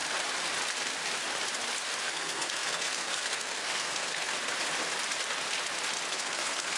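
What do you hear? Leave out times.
Hail and heavy rain pelting pavement and lawns: a steady, dense hiss flecked with the fine ticks of hailstones striking.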